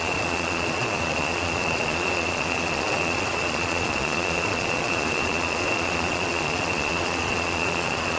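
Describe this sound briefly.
Shallow rocky stream rushing and splashing over boulders and cobbles in a steady rush of water, with a steady high-pitched tone held over it.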